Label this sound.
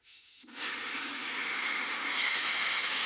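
spray foam can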